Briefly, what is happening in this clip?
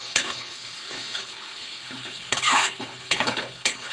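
A steel spatula stirring vegetable momo filling around a metal kadhai, in several short scraping strokes, over a quiet steady sizzle of frying.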